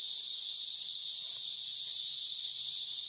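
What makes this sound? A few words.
cicada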